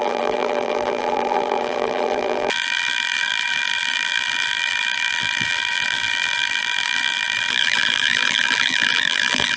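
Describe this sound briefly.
KitchenAid stand mixer motor running at stir speed, with the dough hook turning through flour and water.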